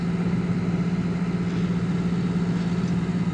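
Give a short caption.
Diesel engine of a tracked asphalt paver running at a steady, unchanging pitch as the machine creeps forward onto a trailer.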